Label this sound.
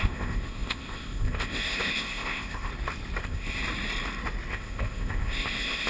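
paddle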